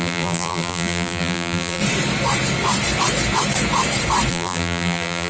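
Pen sketching on sketchbook paper: faint scratchy strokes, a few near the start and then a quick run of short strokes, about three a second, in the second half.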